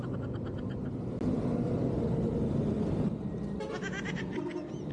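Motorcycle engine running at low speed as the bike rolls up to a fuel pump. Twice there is a brief high, rapidly pulsing buzz over it: once at the start and once around three and a half seconds in.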